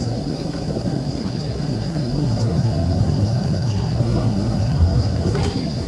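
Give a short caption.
Outdoor dawn-chorus style ambience.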